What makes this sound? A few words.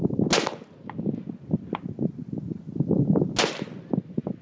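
rifle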